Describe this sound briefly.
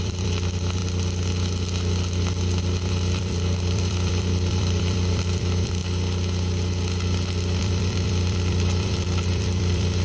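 Self-shielded flux-core arc welding with Lincoln NR-305 5/64-inch wire.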